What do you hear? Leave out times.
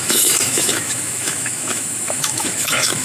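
People chewing and biting into star fruit.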